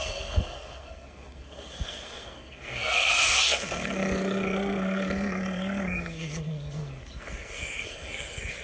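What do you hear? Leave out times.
A man's wordless light-language vocalising: a string of forceful, breathy blowing and hissing sounds.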